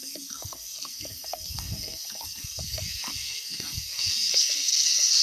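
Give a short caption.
Steam hissing and sputtering through a small 3D-printed steam engine as the steam valve is opened and the flywheel is turned over by hand, with irregular low chuffs.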